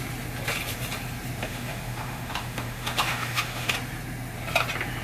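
Scattered faint clicks and light taps of small parts and tools being handled on a workbench, over a low steady hum.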